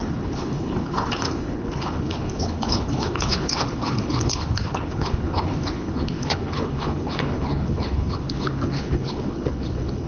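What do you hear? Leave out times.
Rabbit chewing grapes close to the microphone.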